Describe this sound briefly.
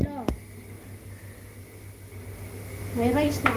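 Handling noise from the recording phone being moved and set in place.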